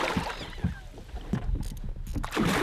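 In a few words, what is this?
fish splashing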